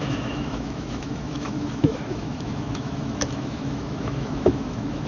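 Wild honeybees buzzing around their open comb in a steady low drone. Three sharp knocks come about a second and a quarter apart.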